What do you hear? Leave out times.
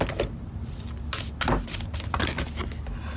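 Oracle cards being handled and drawn from the deck: a scatter of short taps, slides and clicks.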